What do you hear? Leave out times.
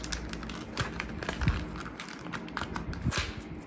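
Hands handling and opening a paperboard chocolate-bar box.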